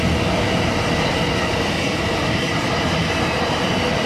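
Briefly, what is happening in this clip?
Container freight train wagons rolling past: a loud, steady rumble of steel wheels on rail with clickety-clack over the rail joints, and steady high-pitched ringing tones from the wheels and rails.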